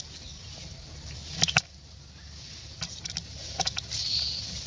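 Dry leaves crackling and rustling under a baby monkey moving through leaf litter. The sharpest crackles come about one and a half seconds in and a few more around three seconds in, over a steady low rumble.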